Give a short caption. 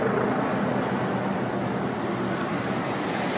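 A motorcade of cars passing on the road, including the US presidential Cadillac limousine and its SUV escorts: a steady stream of engine and tyre noise.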